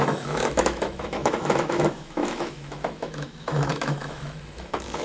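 Ninebot One S2 electric unicycle's motor whirring on and off as the wheel rocks forward and back on carpet, under a dense crackle of clicks and rustling.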